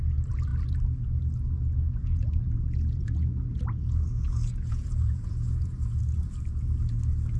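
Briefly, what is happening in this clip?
Gentle ripples lapping and trickling among the rocks at the water's edge, a scatter of small splashes and drips over a steady low rumble.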